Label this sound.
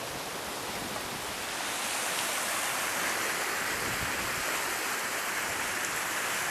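creek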